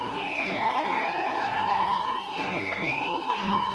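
A wailing siren, its pitch sweeping slowly down and back up about every two seconds.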